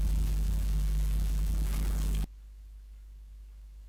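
Noise floor of a budget Trust Starzz electret microphone, recorded with the input level at 100% and played back: a steady low hum with hiss, cutting off suddenly about two and a half seconds in when playback stops.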